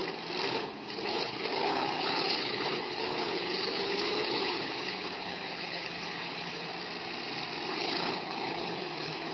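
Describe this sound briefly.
Engines of several demolition derby cars running and revving at once, a dense mix of engine noise with pitches that rise and fall as drivers push against each other.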